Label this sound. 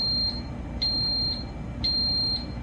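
coffee maker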